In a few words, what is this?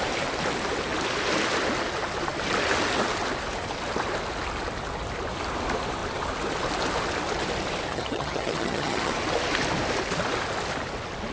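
dental scaler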